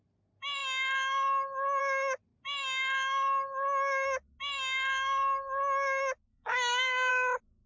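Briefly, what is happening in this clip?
Domestic cat meowing over and over, about twenty drawn-out, even-pitched meows in quick succession.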